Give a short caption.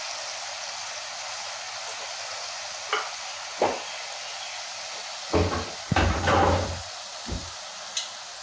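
Red sauce sizzling in a metal pan, a steady hiss that slowly fades, with a few short knocks and scrapes of a utensil against the pan.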